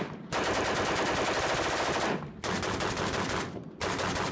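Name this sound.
machine gun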